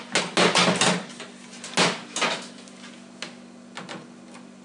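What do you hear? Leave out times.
Handling noise as a screwdriver and wire leads are worked at a fridge's compressor unit.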